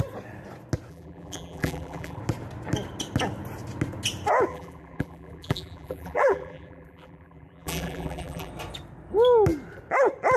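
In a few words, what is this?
dog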